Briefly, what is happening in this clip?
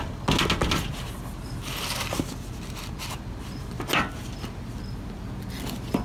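A cardboard phone box being knocked and slid about on a glass tabletop: a few light knocks and a brief rustle.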